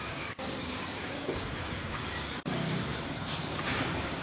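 Small birds chirping, short high falling chirps about two a second, over outdoor background noise. A low rumble comes in about halfway through, and the sound cuts out for an instant twice.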